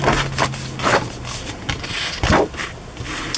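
Paper pages of a spiral-bound handmade scrapbook being turned and handled: several short rustles and scrapes.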